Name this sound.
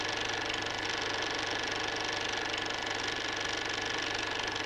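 machine noise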